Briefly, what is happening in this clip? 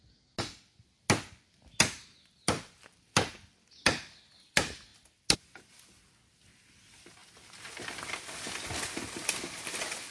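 A blade chopping into a green bamboo culm: about eight sharp strokes in a steady rhythm.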